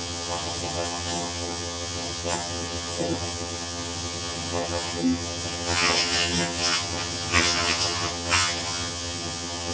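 Sliced sausage, tomato and spices frying quietly in a pot on a gas burner, with scattered small pops and ticks over a low steady hum.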